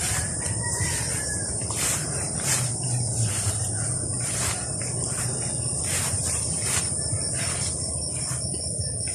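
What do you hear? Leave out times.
Steady high-pitched drone of insects.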